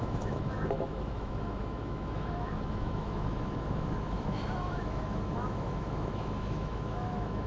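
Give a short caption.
Steady wind rumble on the microphone over outdoor arena background, with faint distant voices and a constant thin high tone throughout.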